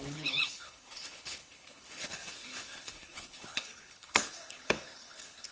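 Soft rustling of a towel rubbed over a newborn Yorkshire terrier puppy to stimulate it, with a brief high squeak from the puppy about half a second in. Two sharp clicks come near the end.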